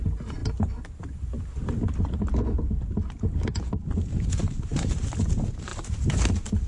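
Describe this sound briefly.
A kayak being paddled, with scattered knocks and splashes from the paddle and the plastic hull, over a steady low rumble of wind on the microphone.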